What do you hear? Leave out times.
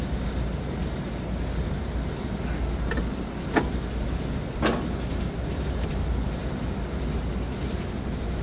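Cartridge fuses being pulled from and snapped into a control panel's fuse holders.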